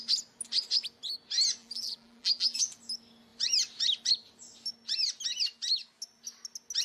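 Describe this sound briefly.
Van Hasselt's sunbird (kolibri ninja) calling: quick runs of high, thin chirps in short bursts, repeated one after another, as on a lure-call recording. A faint steady hum lies beneath.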